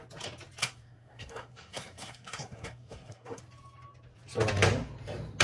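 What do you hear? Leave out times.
Plastic clicks and knocks from a Brother TN-2465 toner cartridge and drum unit being handled as its orange plastic shipping protector is pulled off.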